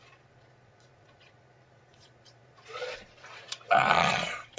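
A man's loud, breathy 'ahh' of an exhale after a drink, about four seconds in, preceded by a few faint mouth clicks and smacks.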